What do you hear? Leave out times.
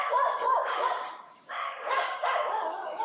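A dog vocalising on and off close by, in repeated pitched calls.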